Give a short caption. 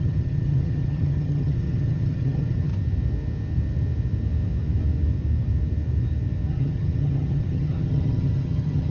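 Steady low rumble of a Ryanair Boeing 737's jet engines and airflow heard inside the cabin during the climb after takeoff, with a few faint steady whining tones above it.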